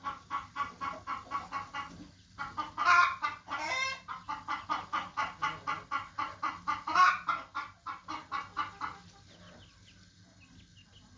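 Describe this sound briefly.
Young chickens calling over and over.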